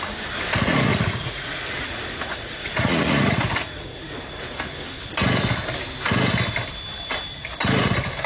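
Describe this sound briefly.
Husqvarna 395 XP two-stroke chainsaw being pull-started.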